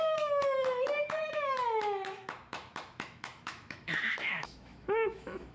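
Hands clapping steadily, about five claps a second for roughly four seconds, with a long high-pitched voice held over the first couple of seconds and slowly falling in pitch. A couple of short vocal sounds follow near the end.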